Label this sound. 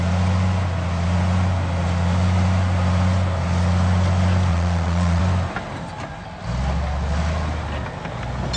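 bulldozer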